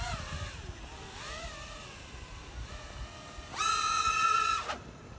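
FPV racing quadcopter's electric motors whining, the pitch rising and falling with the throttle, then a louder steady whine for about a second, around four seconds in.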